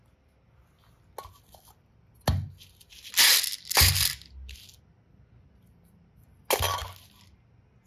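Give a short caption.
Hard plastic slime cases being handled, knocked together and set down: a series of separate crackling plastic clacks and rattles, about six bursts with short quiet gaps between them.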